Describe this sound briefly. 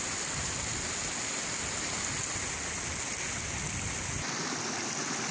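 Mountain creek rushing and splashing over granite rocks in a steady flow.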